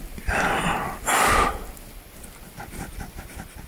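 A climber's laboured breathing at extreme altitude: a soft breath, then a louder breath out about one and a half seconds in, then near quiet.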